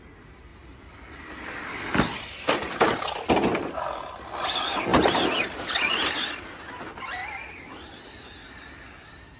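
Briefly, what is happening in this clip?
Arrma Mojave 4S electric RC short-course truck running with a high motor whine.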